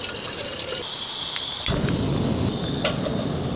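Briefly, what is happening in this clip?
Water poured from a plastic bottle into a stainless steel camping kettle.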